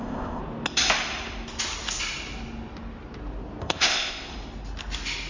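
KWC Beretta M92 spring-powered airsoft pistol being cocked and fired, 6 mm BBs: three sharp clacks, each followed by a short rush of noise that fades out.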